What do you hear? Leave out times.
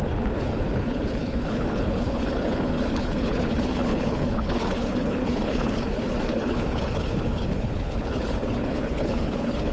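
Steady wind rushing over the camera microphone together with mountain bike tyres rolling over a dirt-and-gravel trail, an unbroken loud rumble with no letup.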